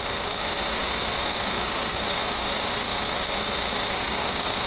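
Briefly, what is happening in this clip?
16mm film projector running: an unchanging mechanical whir and clatter from its motor and film transport, with a steady high whine.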